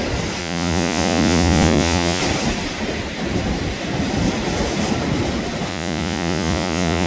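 Ocean surf washing onto a sandy beach: a steady rushing noise that swells to its loudest about one and a half seconds in.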